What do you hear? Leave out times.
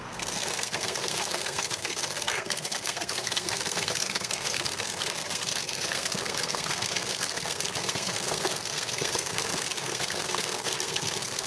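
Child's bicycle being ridden on pavement, heard from a camera mounted on the bike.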